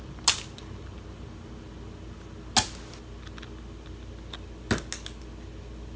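Hard plastic baby pacifiers clicking and clacking as they are picked up and handled: three sharp clacks about two seconds apart, the last followed by a few lighter clicks.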